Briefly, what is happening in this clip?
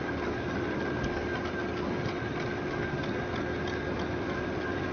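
Robot vacuum running, heard from a camera riding on it.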